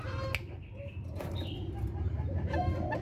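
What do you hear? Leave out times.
Common moorhens calling in a cage: short arched calls and sharp clicks.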